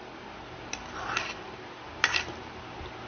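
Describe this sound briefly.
Metal spoon and ladle clinking and scraping against steel cookware as a small pan of ghee-fried cashews and cardamom is scraped out into a stainless steel pot of milk.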